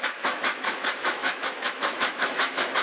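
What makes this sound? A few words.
steam locomotive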